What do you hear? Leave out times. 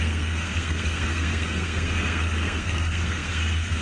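Rotors and motor of the aircraft carrying the camera, running steadily in flight: a loud, even drone with a strong deep hum that does not change.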